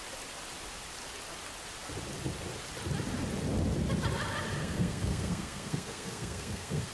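Steady hiss of heavy rain, joined about two seconds in by a long low rumble of thunder that eases off near the end.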